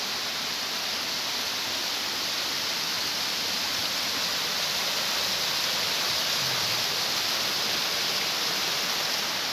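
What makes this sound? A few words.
stream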